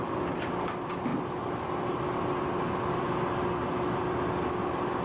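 Electro Freeze batch freezer running with a steady hum as it discharges cherry water ice from its spout. Two short clicks about half a second in.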